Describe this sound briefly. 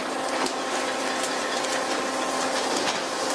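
A steady hiss of water spray and a steady machinery hum from a skipjack tuna pole-and-line boat, with frequent clattering knocks as tuna are flung onto the deck.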